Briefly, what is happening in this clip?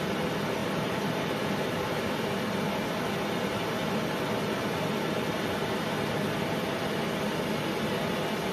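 Homemade LPG foundry burner with a flare, fed from a regulator set to 20 psi, burning with a steady loud rushing noise at full gas.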